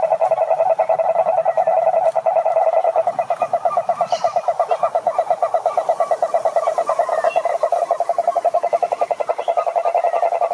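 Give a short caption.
Frogs calling in one unbroken, rapidly pulsing trill, with short higher chirps scattered over it.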